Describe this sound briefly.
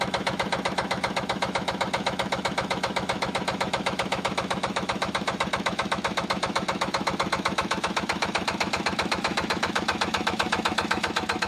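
1965 Lister LD1 single-cylinder diesel stationary engine running steadily with an even, rapid firing beat, fitted with a reconditioned injector.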